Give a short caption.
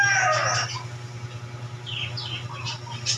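A rooster crowing.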